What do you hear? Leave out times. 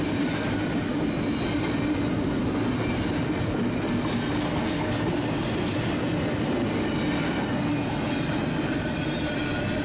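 Double-stack container well cars of a freight train rolling past at close range: steady wheel-on-rail noise from the passing cars.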